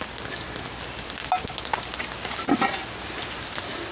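Butter melting and sizzling faintly in a hot frying pan on a campfire, with scattered crackles and pops. Two brief, slightly louder sounds come about one and a half and three seconds in.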